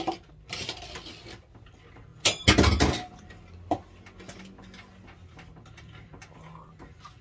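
Objects being handled and set down on a table: a brief rustle about half a second in, then a loud clatter and knock about two and a half seconds in, followed by a few light clinks.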